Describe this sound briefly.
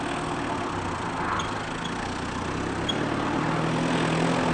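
2000 Renault Kangoo's 1.9-litre diesel engine running as the van drives along a dirt track, its pitch rising and falling.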